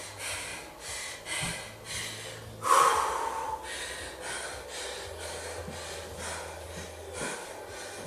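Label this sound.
breathing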